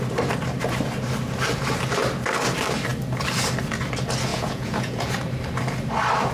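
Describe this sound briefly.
Handling noise from a board game's parts.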